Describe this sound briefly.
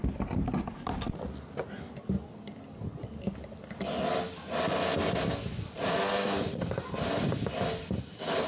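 A screwdriver working on an old electric fan motor's metal housing on a wooden bench. First come a run of sharp metallic clicks and knocks as the motor is shifted and pried.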